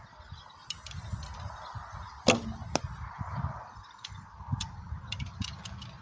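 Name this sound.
bow and arrow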